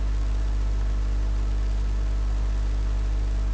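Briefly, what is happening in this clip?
Steady low hum with nothing else over it.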